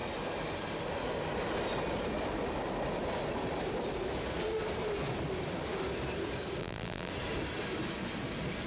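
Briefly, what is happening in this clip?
Freight cars of a mixed freight train rolling past close by: the steady noise of steel wheels running on the rails as hoppers, flatcars and tank cars go by.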